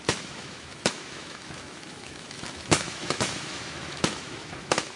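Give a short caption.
Aerial fireworks display.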